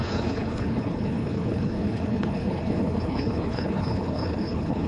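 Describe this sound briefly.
A steady engine-like hum, with insects chirping over it in runs of short, regular high chirps that stop and start again.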